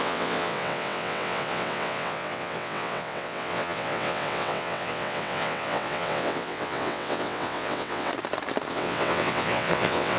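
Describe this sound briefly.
Heavy rain falling steadily on a tarp shelter and forest leaves: a dense, even hiss with scattered drip ticks.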